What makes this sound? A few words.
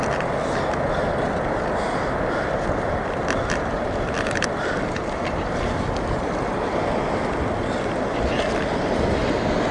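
wind noise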